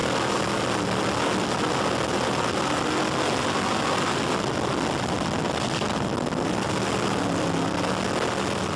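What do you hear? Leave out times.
A Crate Sportsman dirt modified's crate V8 racing engine, heard from inside the cockpit at racing speed. It runs loud and continuous, its pitch falling as the driver lets off into each turn and climbing again on the throttle down the straights, over heavy wind and track noise.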